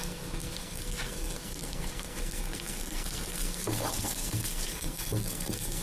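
Red silicone spatula stirring a thick, sticky cake batter of flour, oil and powdered sugar in a glass bowl: soft wet crackling and scraping. About three and a half seconds in, a few dull knocks join it as the stirring goes on.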